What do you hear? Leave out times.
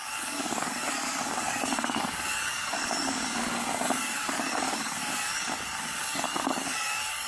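Cordless drill running steadily with a wire paddle whisk, churning damp fishing groundbait in a plastic bucket, with a few sharp knocks along the way.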